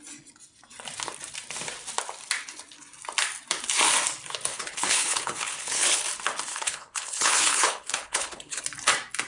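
Yellow 3M padded bubble mailer being torn open by hand: crinkling and crackling of the paper and bubble lining, with sharp rips. It gets louder from about three and a half seconds in.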